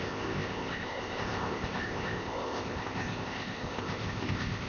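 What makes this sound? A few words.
passenger train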